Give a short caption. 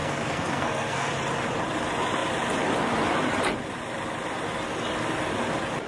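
A motor vehicle's engine running with a steady low hum under loud outdoor noise.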